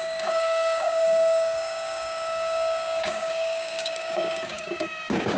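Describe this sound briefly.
Split Fire 1165 electric log splitter running with a steady motor hum while short hickory chunks are split.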